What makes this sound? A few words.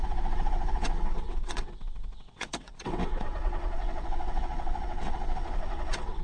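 car starter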